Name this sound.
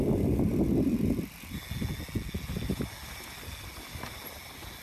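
bicycle tyres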